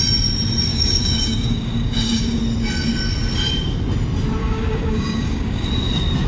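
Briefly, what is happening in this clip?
Double-stack intermodal well cars of a freight train rolling past: a steady heavy rumble of steel wheels on rail.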